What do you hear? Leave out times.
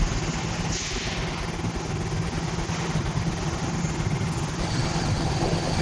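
Dense, layered industrial machine noise with a heavy low rumble, like automated factory machinery running.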